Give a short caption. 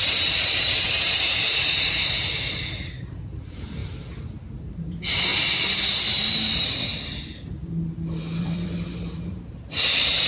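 A woman's paced exercise breathing during Pilates roll-downs.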